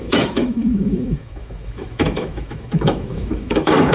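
Metal clicks and rattles of a wire dog crate's door latch being worked by hand. The clicks come several times, the sharpest about a third of a second in and a cluster near the end.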